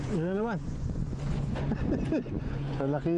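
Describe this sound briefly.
A steady low motor hum.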